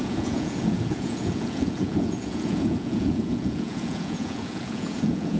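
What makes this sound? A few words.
thunder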